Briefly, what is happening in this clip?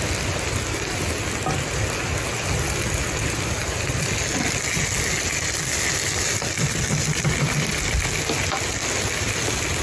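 Chicken pieces sizzling steadily in a frying pan on a wood-burning camp stove, with scattered small pops and crackles from the spitting fat.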